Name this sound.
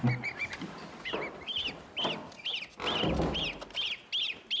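gosling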